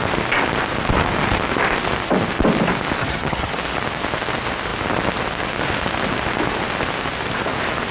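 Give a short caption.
Steady hiss of an old film soundtrack.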